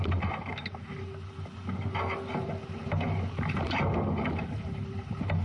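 Sounds aboard a sailboat under way: water washes along the hull in uneven surges over a steady low rumble, with scattered knocks and clicks.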